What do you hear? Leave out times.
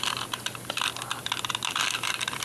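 A 2x2 Rubik's Cube being turned rapidly by hand during a solve: a fast, continuous run of plastic clicks and clacks as the layers are twisted.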